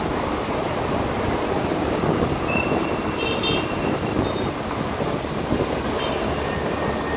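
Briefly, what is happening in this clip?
Steady city road traffic noise heard from a moving bike lane, cars and electric scooters passing.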